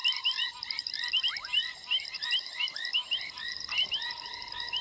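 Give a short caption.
Dense night chorus of frogs at a waterhole: many fast, high-pitched calls overlapping.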